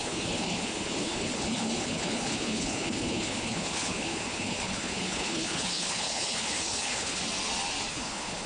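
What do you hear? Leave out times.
Greenmax N-gauge model trains, Meitetsu 3100 series sets coupled together, running on the layout track: a steady motor hum and wheel noise that grows louder as the train comes near.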